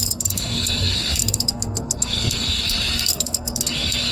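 Spinning reel being cranked steadily, its gears turning with a fine, continuous clicking, as a hooked catfish is reeled in.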